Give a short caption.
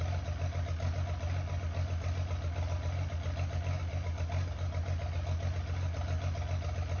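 Allis-Chalmers D17 tractor's diesel engine running steadily just after an engine swap.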